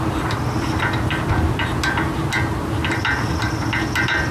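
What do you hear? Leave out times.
Scattered metallic clicks and clinks of hand tools and lug nuts being worked at a wheel spacer on a brake rotor hub.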